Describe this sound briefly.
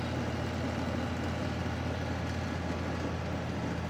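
Caterpillar D6 bulldozer's diesel engine running steadily.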